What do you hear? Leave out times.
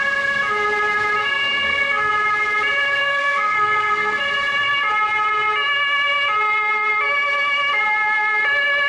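Several German police two-tone sirens (Martinshorn) sounding at once, each switching between a high and a low note, out of step with one another.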